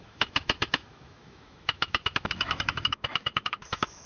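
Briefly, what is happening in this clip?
Woodcarving chisel driven into hardwood by rapid light hammer taps on its metal-capped handle, in quick bursts with short pauses, each tap a sharp click with a slight metallic ring.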